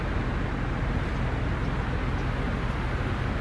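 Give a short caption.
Steady outdoor background noise: a continuous low rumble and hiss with no distinct events.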